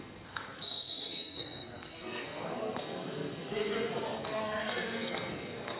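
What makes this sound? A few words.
whistle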